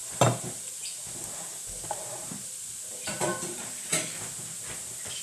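A few light clinks and knocks of kitchen utensils and dishes being handled, the loudest about half a second in and a small cluster past the middle.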